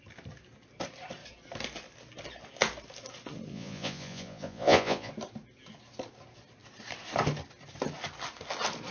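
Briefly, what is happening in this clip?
Trading-card packaging being torn open and handled with gloved hands: irregular bursts of cardboard and wrapper tearing, crinkling and rustling.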